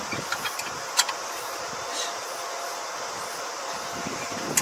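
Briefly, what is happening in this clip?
Scattered metal clicks and taps.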